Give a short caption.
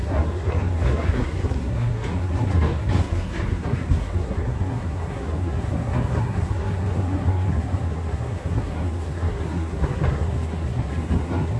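Articulated 71-631-02.02 low-floor tram running along the track, heard from inside the passenger saloon: a steady low rumble of wheels on rails, with scattered clicks and knocks.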